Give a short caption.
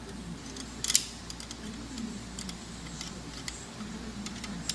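Open-end wrenches clicking against the bolt and nut of a catch can's metal mounting clamp as it is tightened: a few small metallic clicks.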